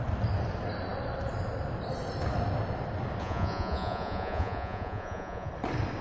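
Pickup basketball game in a large gym: a basketball bouncing, with repeated dull thuds, and short high squeaks from sneakers on the court floor, all echoing in the hall.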